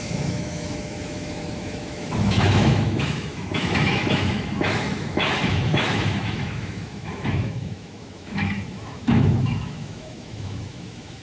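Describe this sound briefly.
Small interlocking soil-brick making machine working through a pressing cycle.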